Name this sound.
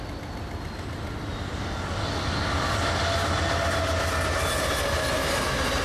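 passenger train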